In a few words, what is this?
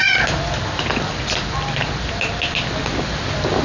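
cat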